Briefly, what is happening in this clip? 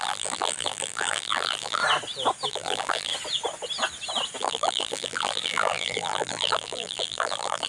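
A flock of free-range chickens clucking while their chicks peep, short calls crowding over one another without a break.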